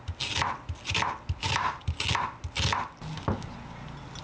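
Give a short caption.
Chef's knife slicing an onion on a wooden cutting board.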